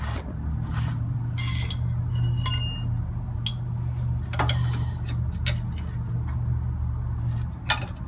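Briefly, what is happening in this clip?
Scattered metallic clicks and clinks of hand tools and hardware as the old shock absorber on a Jeep Wrangler JK is worked loose.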